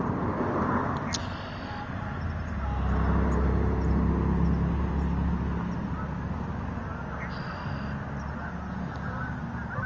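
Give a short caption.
A flock of geese honking.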